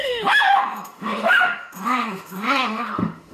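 Miniature schnauzer barking in play: two loud barks about half a second and a second in, then a run of shorter calls that rise and fall in pitch.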